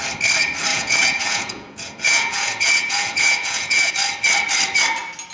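Hacksaw cutting through the metal handle of a dinner fork clamped in a vise: quick, even back-and-forth scraping strokes with a ringing metallic tone. The strokes pause briefly about one and a half seconds in, then carry on and stop shortly before the end.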